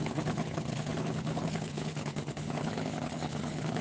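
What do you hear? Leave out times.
Top fuel dragster's supercharged nitromethane-burning V8 idling, a steady, unchanging loud drone with no revving.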